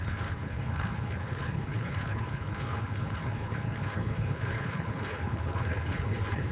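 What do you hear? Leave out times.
A low rumble.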